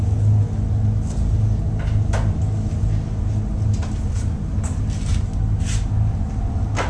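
A steady low hum with a dozen or so short, sharp clicks and knocks scattered over it.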